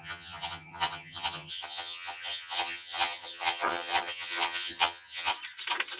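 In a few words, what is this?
fuel pump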